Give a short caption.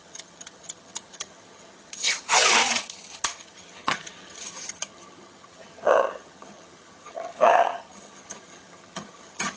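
Strips of tape pulled off a roll with short rasping rips, several times, and pressed onto a foam wing to hold a freshly glued wingtip block, over a steady low hum.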